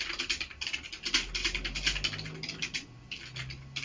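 Typing on a computer keyboard: a fast run of keystrokes for about two seconds, a brief pause, then a few more keys near the end.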